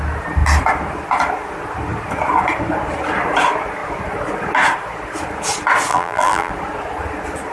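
Metal spoon clinking against a ceramic bowl while stirring spices into tamarind chutney: a dozen or so irregular, sharp clinks.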